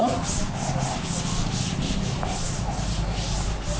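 A cloth wiping chalk off a chalkboard in quick back-and-forth strokes, about three a second.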